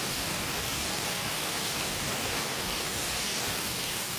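Steady rush of pouring and splashing water from the sprays and spouts of a water park play structure.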